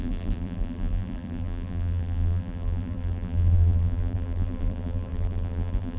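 Low rumble of road traffic heard from inside a parked car, swelling briefly about three and a half seconds in.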